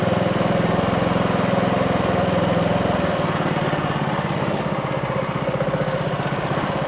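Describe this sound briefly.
Small mud-motor boat engine running steadily under way.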